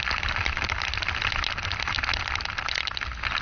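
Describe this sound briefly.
Heavy rain pelting a camera on a moving Yamaha XTZ 125 motorcycle: a dense, irregular crackle of drops hitting, over a steady low rumble of wind and the bike.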